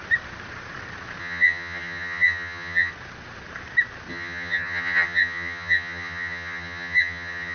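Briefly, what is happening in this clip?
Osprey calling.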